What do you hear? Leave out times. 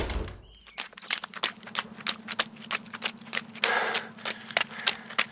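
A heavy thud.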